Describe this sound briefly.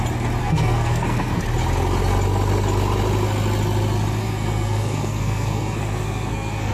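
JCB 3DX backhoe loader's diesel engine running under load as its front loader bucket is raised.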